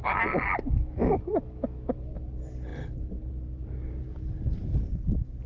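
A person laughing in short bursts, over a low steady hum.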